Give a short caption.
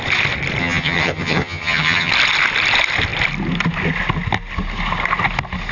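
Whitewater crashing and churning around a kayak running a steep creek rapid, with many sharp knocks and splashes of water, paddle and hull throughout.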